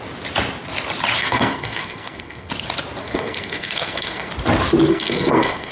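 Foil wrappers of sealed baseball card packs crinkling and rustling as they are handled and a pack is worked open, in short scattered crackles with a sharper one near the end.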